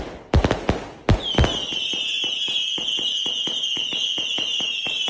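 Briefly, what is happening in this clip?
A 0.8-inch, 388-shot fireworks cake firing in rapid sequence: quick bangs of shots.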